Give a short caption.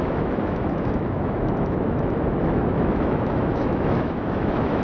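Steady, loud rush of airflow buffeting the microphone of a camera mounted on a radio-controlled model glider in flight.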